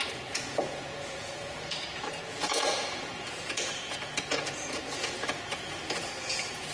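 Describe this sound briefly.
Scattered clicks and knocks of a Ford F-150's plastic-cased engine computer (PCM) and its mounting studs being handled and pushed into place on the firewall.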